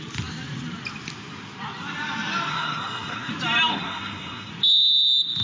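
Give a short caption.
Sports-hall crowd chatter with a few ball bounces.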